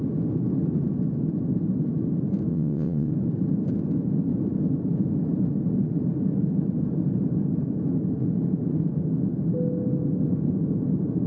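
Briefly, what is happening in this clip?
Airbus A330 jet engines at takeoff power during the initial climb, heard inside the cabin as a loud, steady rumbling noise.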